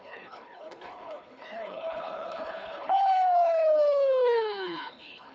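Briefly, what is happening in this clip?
Sideline chatter of several voices.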